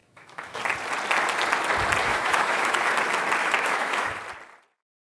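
Audience applause, rising about half a second in and then cut off suddenly near the end.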